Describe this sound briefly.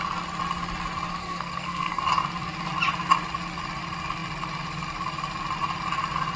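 Wilesco D430 live-steam model engine running steadily.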